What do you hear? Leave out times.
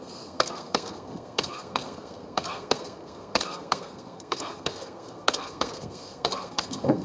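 Fists striking a hanging heavy punching bag.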